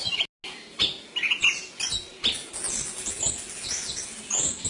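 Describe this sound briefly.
Caged chestnut-capped thrush singing without pause: a dense, rapid stream of high chirps, trills and short whistled phrases, rich in notes mimicked from other birds.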